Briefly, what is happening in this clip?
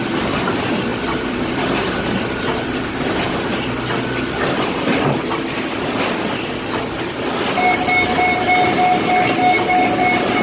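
1987 Bobst 130E blanking machine running with a steady mechanical din as its delivery pallet lift lowers a pallet to the floor.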